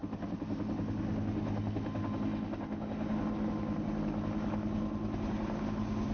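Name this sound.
helicopter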